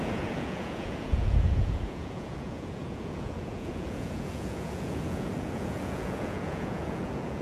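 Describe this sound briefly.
Ocean surf breaking and washing in, the wash swelling and ebbing slowly.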